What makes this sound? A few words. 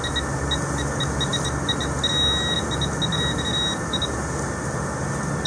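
pinpointer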